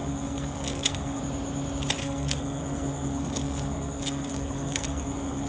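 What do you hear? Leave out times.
Kitchen knife chopping fresh coriander on a hard tray.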